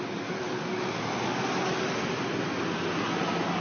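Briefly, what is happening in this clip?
Diesel engines of farm tractors driving past one after another in a steady stream, their running note rising and falling as each comes and goes.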